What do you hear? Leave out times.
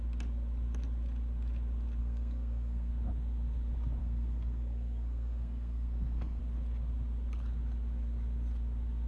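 Steady low hum with a constant tone running underneath. Over it come light clicks and taps of hands fitting banana jacks into a plastic ammo box.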